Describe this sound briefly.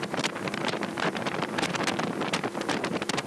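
Johnson 150 outboard motor running at speed under way, a steady engine note under the rush and splash of the wake, with frequent gusts of wind buffeting the microphone.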